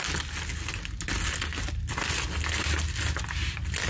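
Clear plastic wrapping around a rolled rug crinkling in irregular crackles as it is slit open with a utility knife.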